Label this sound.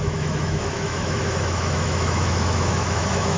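diesel locomotive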